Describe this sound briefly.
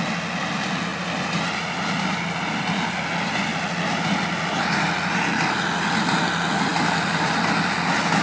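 Ford 8210 tractor's six-cylinder diesel engine running steadily under load as it pulls a small square baler, getting steadily louder as it comes closer.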